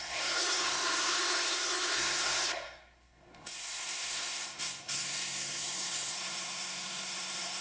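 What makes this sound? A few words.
power tool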